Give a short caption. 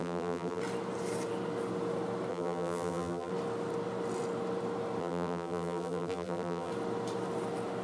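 Steady background hum, with faint scattered taps and rustles as card stickers are picked up and laid into a small heart-shaped metal tin.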